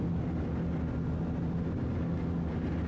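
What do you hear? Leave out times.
Small ferry's engine droning steadily over the rush of water churned up by the hull and propeller, with some wind on the microphone.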